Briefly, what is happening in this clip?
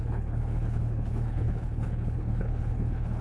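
Cessna 172's engine and propeller running steadily while it taxis on the ground, heard from inside the cabin as an even low-pitched drone.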